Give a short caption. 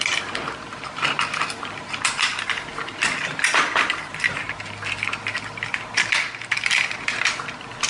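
Screwdriver and small plastic parts of a toy car clicking and clattering while it is put back together, in irregular sharp clicks and taps.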